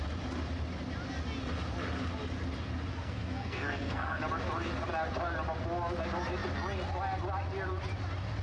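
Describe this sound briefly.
A pack of dirt late model race cars with GM 602 crate small-block V8 engines running together on the track, a loud continuous drone from several engines at once.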